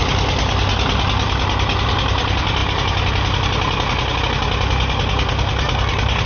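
Diesel tractor engine running close by, with a steady, fast, even chugging beat.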